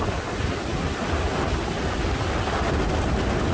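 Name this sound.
rain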